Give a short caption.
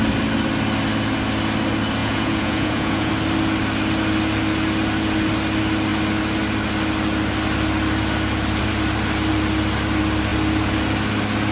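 Motorboat engine running steadily while towing, over a steady rushing noise.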